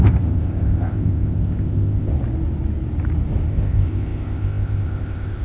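Steady low engine rumble of a road vehicle, with a single sharp click near the end.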